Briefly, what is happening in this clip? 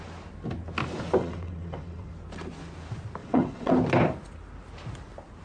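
A low steady hum.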